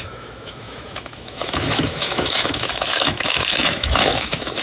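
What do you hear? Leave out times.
A Panini Prizm basketball card pack wrapper being torn open and crinkled by hands in thin plastic gloves.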